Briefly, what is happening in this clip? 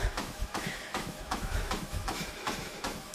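Running footfalls on a treadmill belt: quick, evenly spaced light thuds at a steady running pace, faint.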